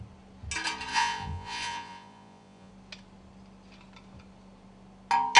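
Steel stuffing box parts clinking and clattering against each other and the steel work table as they are handled and set down: two bouts of clatter with a short metallic ring, about half a second in and again near the end.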